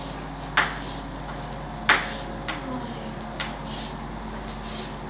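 Chalk on a blackboard as a polygon is drawn: a few short sharp taps as the chalk meets the board, about four spread through, with faint scratching of the strokes between them.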